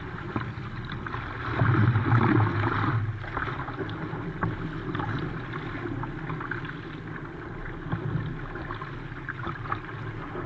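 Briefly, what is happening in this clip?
Continuous rush and slap of choppy seawater along the hull of a Fenn Bluefin S surfski under way, with the irregular splash of paddle blades entering the water on each stroke.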